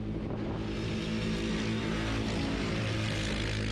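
Two CFMOTO CForce ATVs, the 500 and the 600, running flat out side by side as they race past, their engine notes steady and overlapping, getting louder about a second in as they close in.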